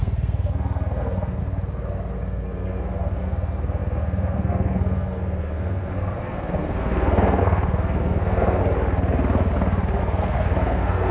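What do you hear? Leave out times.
Military helicopter flying past, its rotor beating steadily and low.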